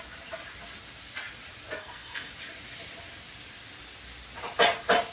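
Small pet parrots giving a few soft, short chirps and clicks, with two louder sharp squeaks close together near the end.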